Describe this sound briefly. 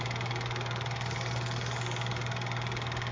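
8mm film projector running: a steady mechanical hum with a strong low drone, unchanging throughout.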